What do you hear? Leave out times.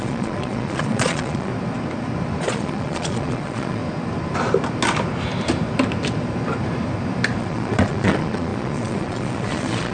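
Irregular sharp clicks and knocks of plastic laptop casing parts and a small screwdriver being handled during disassembly of a ThinkPad Helix keyboard dock, over a steady background hiss.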